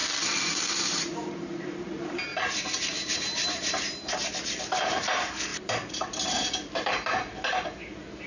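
Arc welding crackles steadily for about a second and a half, then cuts off. After that, a flat-bladed chipping tool scrapes and taps slag off the fresh welds on a small steel bracket: a run of short metal scrapes and clicks, busiest a little past the middle.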